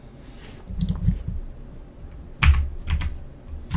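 A few keystrokes on a computer keyboard: short clicks in small clusters about a second in, near three seconds and again near the end.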